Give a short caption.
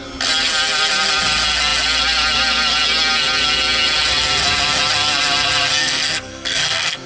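Handheld rotary tool spinning a sanding drum against wood, a steady high motor whir with a slightly wavering pitch as it grinds the wood down.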